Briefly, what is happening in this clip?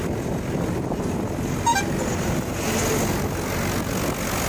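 Mahindra 585 DI tractor's diesel engine running steadily under load as it hauls a heavily loaded sugarcane trolley at road speed, heard from alongside with road noise.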